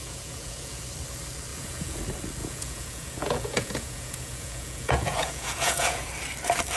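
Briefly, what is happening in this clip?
Spinach wrap batter cooking in an oiled frying pan with a faint steady sizzle.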